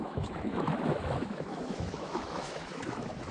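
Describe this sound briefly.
Kayak paddle strokes dipping and splashing through the water, a steady uneven rush with wind on the microphone.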